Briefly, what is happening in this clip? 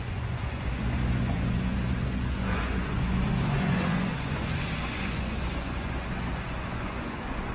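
Squid and shrimp frying in a steel wok: a steady sizzle.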